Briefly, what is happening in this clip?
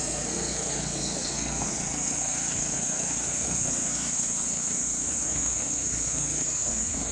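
Wood-Mizer LT15 band sawmill running under its 15 hp Kohler Pro-15 petrol engine, the band blade sawing through pine with a steady high-pitched whine over the engine.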